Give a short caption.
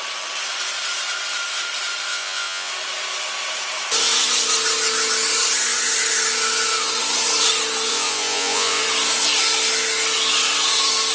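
Knife-making belt grinder running while a wooden handle is sanded against the abrasive belt: a steady grinding rasp over a continuous motor hum.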